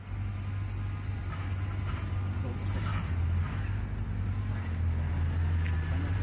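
A steady low rumble, with faint voices coming in near the end.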